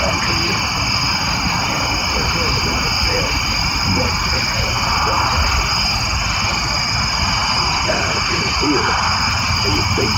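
A steady chorus of night insects trilling at several high pitches, with faint, indistinct voices murmuring underneath.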